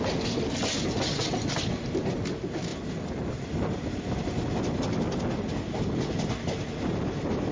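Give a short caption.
Passenger train running, heard from an open coach doorway: a steady rumble of wheels on rail with clickety-clack over the joints.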